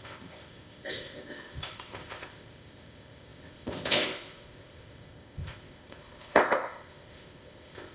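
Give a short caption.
Knocks and clatter of plastic refrigerator shelves, bins and food containers being lifted out and set down, as the fridge is emptied to reach the evaporator coils. It comes as a handful of separate thuds.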